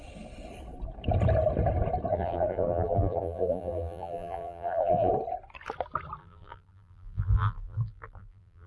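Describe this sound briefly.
Scuba diver breathing through a regulator underwater.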